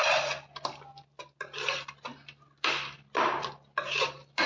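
A metal spoon scrapes and knocks against the sides of an aluminium pressure cooker while stirring thick aviyal. The strokes are short and irregular, about seven in all.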